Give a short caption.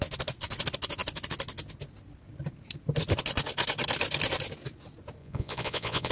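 A screwdriver drives the screws of an Olivetti Lettera 22 typewriter's bottom plate, in four bursts of rapid clicking. A few single knocks come before and after as the plate and screws are handled.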